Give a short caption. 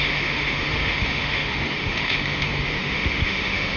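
Sailboat under way with its auxiliary engine motor sailing at about 1500 RPM: a steady rush of water along the hull over a low engine drone, with wind buffeting the microphone in occasional low thumps.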